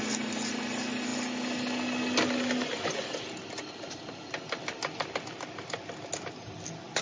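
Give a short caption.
Metal lathe running with a steady hum while a hand file rasps against the spinning steel tie rod ball stud.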